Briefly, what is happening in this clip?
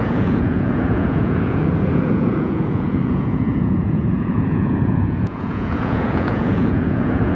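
Jet airliner engine noise, a loud, steady deep rumble with a hiss on top.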